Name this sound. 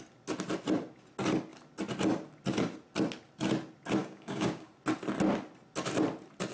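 knife chopping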